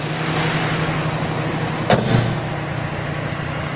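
Mazda MX-5's 2.0-litre four-cylinder engine idling steadily, with an airy hiss over it. A single sharp bang comes about two seconds in.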